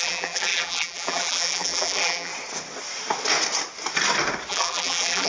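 Cardboard shipping box being opened by hand: its flaps are pulled apart and scraped, with irregular clicks and crackles from the cardboard.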